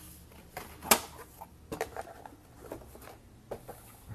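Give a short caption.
Unpacking noise: a cardboard box being opened and a sheet-metal power supply cabinet handled and set down on a table, heard as a string of irregular knocks, clicks and rustles.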